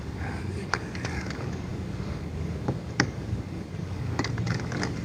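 A few faint, sharp clicks and light taps from fingers handling the wiring and plastic connectors of an air-conditioner's control board, over quiet room tone.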